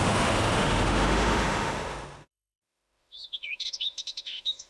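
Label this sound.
ambience and birds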